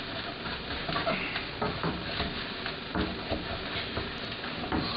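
A cooking utensil knocking and scraping against a frying pan while noodles are stirred and fried, a few sharp, irregular clicks over a steady hiss.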